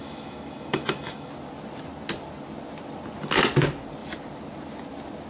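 Small plastic slime barrels clicking and knocking on a plastic tray as they are handled, put down and picked up: a few light clicks, then two sharp knocks close together nearly three and a half seconds in.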